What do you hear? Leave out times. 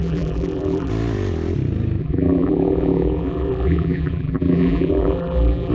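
Yamaha dirt bike engine being ridden hard, its pitch rising and falling constantly as the throttle is worked.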